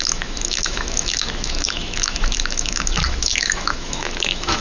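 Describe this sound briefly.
Close-miked wet mouth sounds of ASMR spit painting: a steady stream of tongue clicks, licks and lip smacks on the fingers.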